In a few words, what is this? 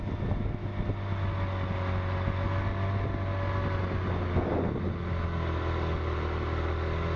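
outboard motor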